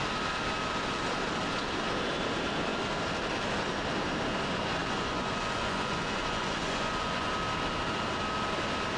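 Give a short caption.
Jet engines of a four-engine Boeing 747 climbing out after takeoff.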